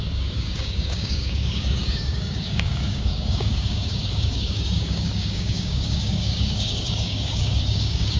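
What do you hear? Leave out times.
A steady high-pitched chorus of outdoor animal calls that swells and eases, over a constant low rumble.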